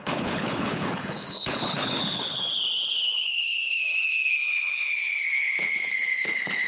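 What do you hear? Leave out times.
Daytime fireworks battery firing continuously: dense crackling and bangs from coloured-smoke comets and shells.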